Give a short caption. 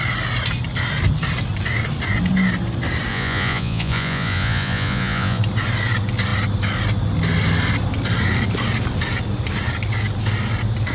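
Spray paint hissing onto a wheel rim in repeated bursts and longer passes.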